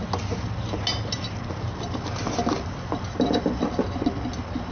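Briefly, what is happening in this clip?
Small metal parts of a Victor induction phonograph motor handled by hand during reassembly: scattered light clicks and taps.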